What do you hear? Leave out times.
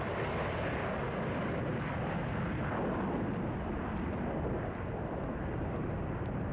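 The four PS-90A turbofans of an Ilyushin Il-96 at takeoff power as the airliner climbs out overhead.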